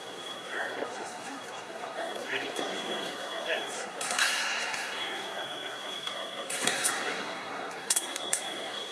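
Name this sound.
scoring machine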